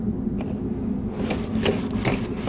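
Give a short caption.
Handheld shadow puppets on rods tapping and brushing against the screen and the bed cutout as the monkey figures are bounced up and down.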